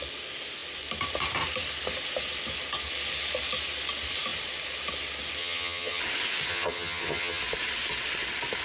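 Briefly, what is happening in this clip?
Diced onion sizzling in hot fat in a stainless steel stockpot, stirred with a wooden spoon that knocks against the pot now and then.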